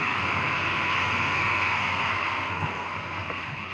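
Steady hiss of background noise on the video-call audio, starting after a brief moment of total silence and fading slightly near the end.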